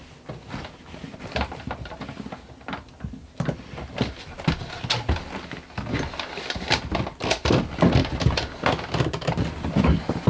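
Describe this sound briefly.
Scattered clicks, scrapes and rustles of a steel electrician's fish tape being fed and pulled through a wall cavity and of hands working at an electrical box.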